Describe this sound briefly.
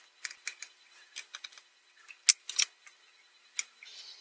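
Sparse, irregular light clicks and taps of metal tweezers and a soldering iron against a small circuit board and the tabletop while tiny surface-mount resistors are placed and soldered.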